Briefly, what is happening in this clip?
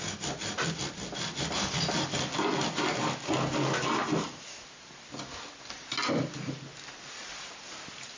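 Bread knife sawing through the crust of a round soda bread loaf.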